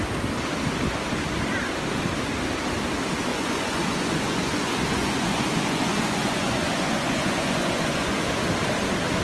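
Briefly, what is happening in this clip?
A river in spate rushing over a weir: the steady, even rush of white water.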